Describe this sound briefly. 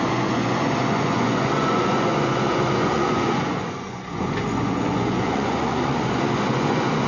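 JCB 3DX backhoe loader's diesel engine running hard as the front bucket pushes and levels soil, its pitch rising and falling with the load. It is broken by a few short dips in loudness.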